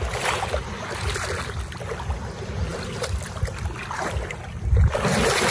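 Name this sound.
water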